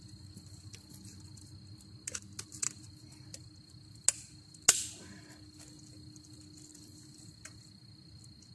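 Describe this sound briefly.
Crickets chirping in a steady high trill on a riverbank at night.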